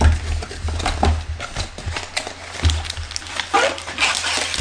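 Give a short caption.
Foil wrappers of Panini Mosaic basketball card packs being torn open and crinkled by hand, with irregular crackles and light handling knocks.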